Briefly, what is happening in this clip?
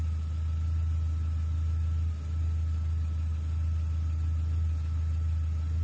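Volkswagen Jetta Mk3 engine idling steadily at operating temperature while air is bled from its cooling system, with a faint steady high whine over the low hum.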